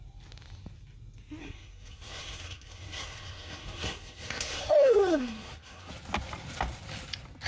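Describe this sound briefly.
Small plastic toys and toy furniture being handled and set down.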